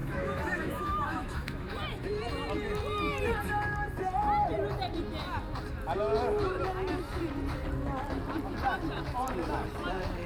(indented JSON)
{
  "title": "Hoesch Park, Kirchderner Str., Dortmund, Germany - Sports at Hoesch Park",
  "date": "2020-09-16 19:00:00",
  "description": "During afternoons in September, I found Hoersch Park in Dortmund peopled with community groups, young and old, doing their various exercises in the sports ground. This group caught my attention with an unfamiliar exercise of jumping on steps. A young sports man from Ghana called Thomas K Harry decided to dedicate his skills and experience to the well-being of the community free of charge.\nyou may also listen to an interview with Thomas and member of the group here:",
  "latitude": "51.53",
  "longitude": "7.49",
  "altitude": "79",
  "timezone": "Europe/Berlin"
}